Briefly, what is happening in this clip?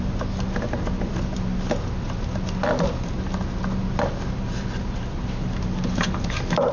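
Fingers pressing and working Play-Doh into a plastic toy mold: soft patting and squishing handling noise with a few sharper taps of the plastic.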